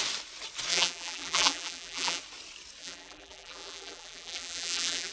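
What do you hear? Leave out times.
Rustling and crackling of grass and leafy undergrowth being pushed through and handled, in a string of short bursts.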